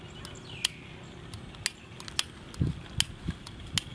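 A long piezo wand lighter being clicked over and over to light charcoal in a clay stove: sharp single clicks about once a second, with a couple of low thuds near the end.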